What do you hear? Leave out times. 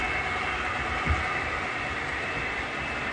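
Model trains running on the layout's track: a steady whir of small locomotive motors and wheels on rail.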